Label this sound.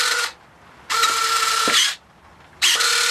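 retractable landing gear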